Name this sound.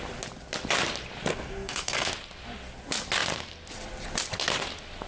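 whip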